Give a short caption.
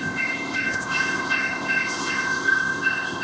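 Metra bilevel commuter train coming in along the platform.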